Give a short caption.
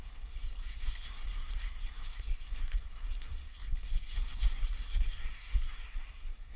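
Mountain bike rolling down a dirt track, with wind buffeting the camera microphone.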